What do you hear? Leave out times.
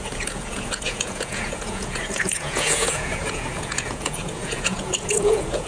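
Chewing of a handful of rice and curry eaten by hand.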